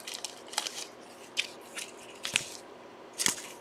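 Panini Mosaic basketball trading cards being handled and flipped through by hand: a handful of short, crisp clicks and crackles, the loudest about two and a half and three and a half seconds in.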